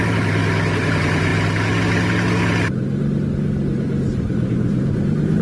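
Bugatti Chiron's W16 engine idling steadily. The sound changes abruptly about two and a half seconds in, and a short rev rises in pitch near the end.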